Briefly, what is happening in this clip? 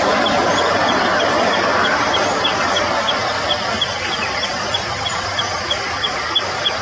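Outdoor ambience.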